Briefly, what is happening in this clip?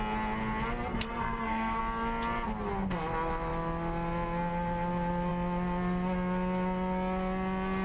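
Peugeot 106 rally car's four-cylinder engine, heard from inside the cabin, pulling hard.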